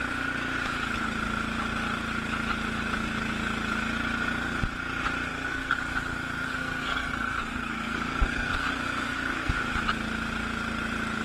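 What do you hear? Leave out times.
Allis-Chalmers HB-112 garden tractor engine running steadily while the tractor drives a 48-inch Sweepster rotary broom through snow, with a steady high whine over it and scattered clicks and knocks. The engine note sags briefly and recovers several times as it takes load.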